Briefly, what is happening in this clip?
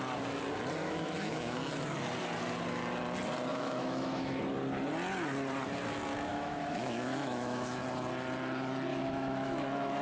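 Several 1600 cc off-road race buggy engines revving hard, their pitch repeatedly climbing and dropping as they accelerate and shift gears, with two or more engines overlapping at once.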